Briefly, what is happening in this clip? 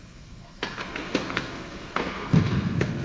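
Irregular sharp knocks of tennis balls bouncing and being hit, echoing in an indoor tennis hall.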